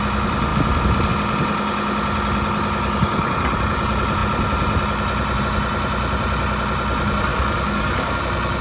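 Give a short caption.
Ford 555A backhoe loader's engine running steadily near idle while the backhoe boom and stabilizers are worked. The engine note shifts several times as the hydraulics take load.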